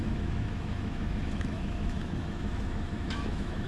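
An off-road 4x4's engine idling, a steady low rumble, with a few faint clicks about one and a half and three and a half seconds in.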